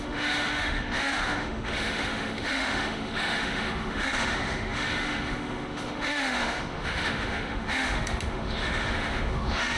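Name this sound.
breathing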